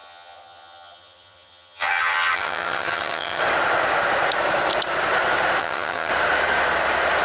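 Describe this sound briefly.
Honda DN-01's 680 cc V-twin engine: a click or two.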